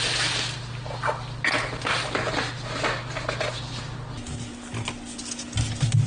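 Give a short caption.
A stiff-bristle scrubbing brush scrubs plastic keyboard case parts in soapy water in a stainless steel tray, with rapid back-and-forth strokes.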